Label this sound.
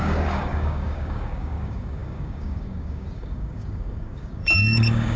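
drone motors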